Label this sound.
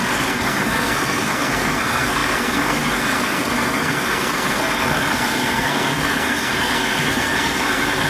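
filling machine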